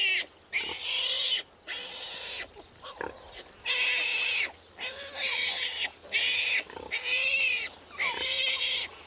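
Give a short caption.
Newborn piglets squealing.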